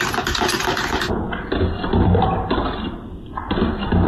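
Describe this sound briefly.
Metal fork beating eggs and milk in a plastic container: a rapid, uneven run of light clicks and taps of the fork against the container's sides and bottom.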